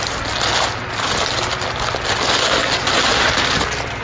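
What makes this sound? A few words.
plastic bag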